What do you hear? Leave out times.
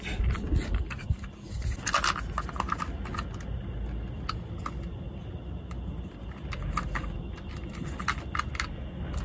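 Small plastic clicks and rattles of a car's trailer socket and its wires being handled while a wire is fitted to its terminal.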